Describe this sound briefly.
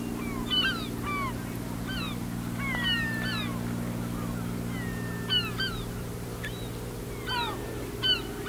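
A flock of birds calling: many short hooked calls overlapping one another without pause, over a steady low hum.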